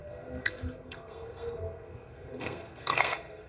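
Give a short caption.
A metal spoon and fork clicking and scraping against a plate as cooked cassava leaves are gathered: a handful of separate clicks.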